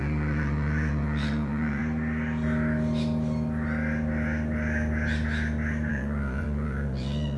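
A bird calling in runs of quick repeated notes, over a steady low hum.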